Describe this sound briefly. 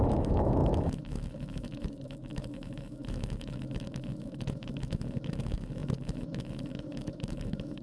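Electric mountain bike riding over a rough dirt and gravel track.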